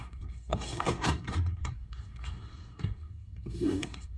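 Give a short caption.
Small craft embellishments and their containers being handled on a tabletop.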